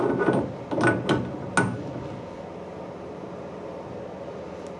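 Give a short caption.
Light metal-on-metal clinks and scrapes as a steel workpiece is handled and seated in the jaws of a dividing head's chuck.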